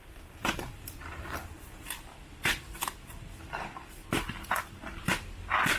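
Machete chopping into a nipa palm fruit head to break off single fruits: about seven sharp, irregularly spaced chops and cracks of blade on the woody husks.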